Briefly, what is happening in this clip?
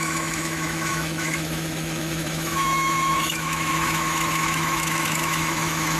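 Metal lathe running with its motor humming steadily while a boring bar cuts the inside of a stainless steel workpiece.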